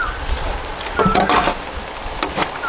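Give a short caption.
Long metal ladle scraping mashed potato and peas off a large steel plate into a kadai, in four rough scraping bursts, the last two the loudest.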